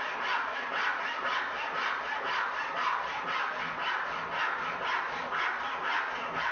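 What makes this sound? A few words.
hand tool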